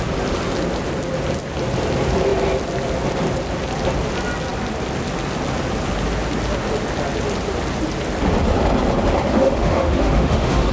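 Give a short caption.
Heavy rain pouring onto a flooded street, steady and loud.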